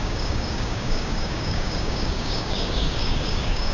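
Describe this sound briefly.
Crickets chirping in meadow grass: a rapid, even pulsing trill and a steady high buzz that both run on without a break, over a low, uneven rumble.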